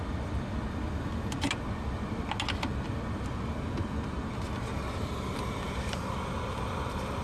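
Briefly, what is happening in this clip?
A car running with a steady low rumble.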